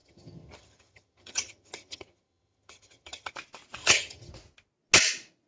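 Heckler & Koch P30L pistol and its magazine being handled: rustling and light clicks, then two sharp metallic clacks, one about four seconds in and a louder one just after five seconds, as the slide is closed.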